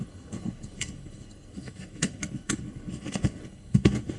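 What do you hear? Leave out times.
Plastic halves of a string trimmer's throttle control handle being handled and pressed together: scattered light clicks and scraping of hard plastic parts.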